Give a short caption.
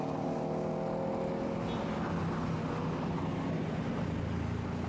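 Road traffic at an intersection.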